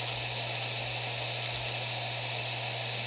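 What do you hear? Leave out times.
Maxtor MaXLine Plus II 7200 RPM hard drive spinning at speed: a steady, unchanging hum with a hiss above it.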